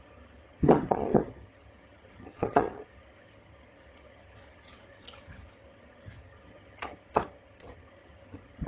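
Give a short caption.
Parts of a DIY PC case, 3D-printed plastic pieces and acrylic panels, clicking, tapping and knocking as they are handled and fitted together. Irregular small clinks.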